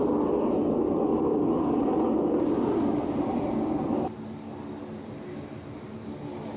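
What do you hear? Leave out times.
Fixed-wing aircraft departing.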